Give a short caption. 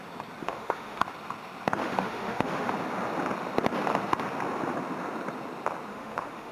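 Aerial fireworks display heard from about a quarter mile away.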